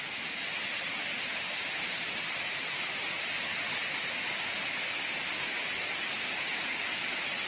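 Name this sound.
waterfall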